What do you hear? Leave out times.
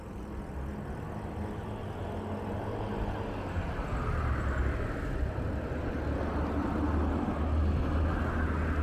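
Road traffic on the street alongside: cars going by with a low rumble and tyre hiss.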